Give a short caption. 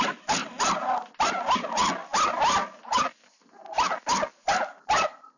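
Dog barking over and over at a spring doorstop being flicked.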